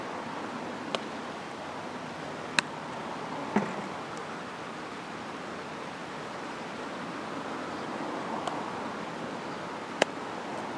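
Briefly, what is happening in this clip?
Scattered sharp pops and knocks of softballs smacking into leather gloves and off the infield dirt.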